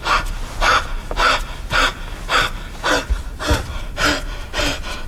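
A man breathing hard in quick, quiet gasps, about two breaths a second.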